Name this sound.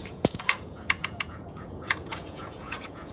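clicks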